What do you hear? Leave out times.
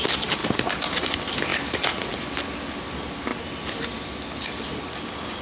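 Clear plastic coin flip crinkling and clicking in the fingers as it is turned over.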